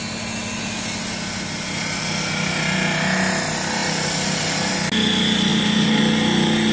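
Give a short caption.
Wood lathe running with a steady motor hum while a small pointed blade scrapes thin grooves into the spinning wooden spindle.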